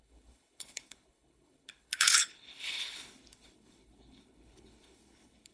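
A few light metal clicks, then about two seconds in a sharp metallic clink with a short ringing tail: the watch movement's freshly removed bridge and steel tweezers being set down on a hard surface.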